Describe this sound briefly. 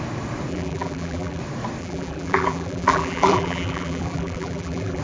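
Small screwdriver tightening the screws of a curtain-track connector: scattered light clicks and ticks of the tool on the screws and track.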